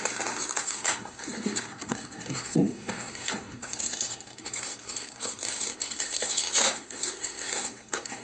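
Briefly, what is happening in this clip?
Yellow padded mailer being opened and handled.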